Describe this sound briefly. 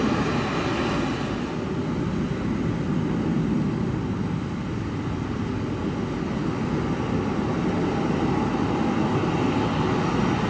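Boeing 737-400's CFM56 jet engines running at taxi power: a steady jet whine over a low rumble.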